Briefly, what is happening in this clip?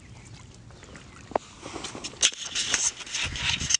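Water splashing in shallow water as a hooked fish is brought in to a wading angler.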